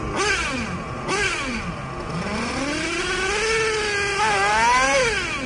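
Small two-stroke glow (nitro) engine of a 1/8-scale RC buggy revving with the car held off the ground: two quick throttle blips, then a slower climb in pitch to a peak about four and a half seconds in before it drops back.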